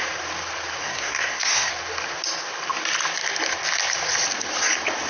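Scattered light rustles and clicks over a faint steady low hum.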